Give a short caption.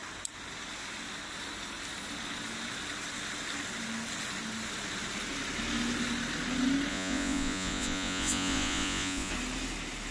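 A motor vehicle passing: a low engine rumble swells over steady background noise.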